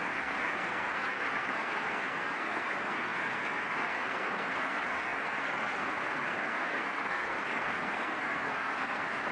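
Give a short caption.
Long, steady applause from a large audience of legislators clapping.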